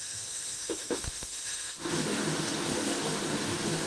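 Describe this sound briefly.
Vegetables stir-frying in oil in a hot wok.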